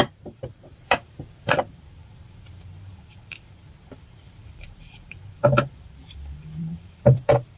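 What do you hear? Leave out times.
A string of separate sharp snaps and clicks.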